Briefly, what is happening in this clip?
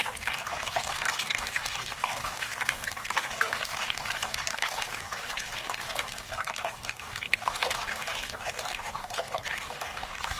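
Mountain stream splashing and trickling down a small rocky cascade into a pool: a steady rush with constant fine bubbling and splashing.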